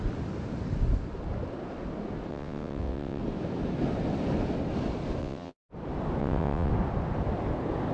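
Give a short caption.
Sea waves breaking and washing over a rocky shoreline, surging and easing, with wind buffeting the microphone.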